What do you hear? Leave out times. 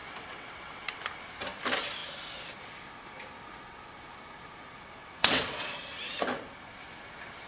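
A desktop computer's DVD drive tray opening and shutting again and again: about five short mechanical whirs with clicks.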